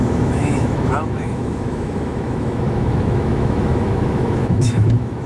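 Steady road and engine noise heard inside the cabin of a moving car, with a brief louder moment near the end.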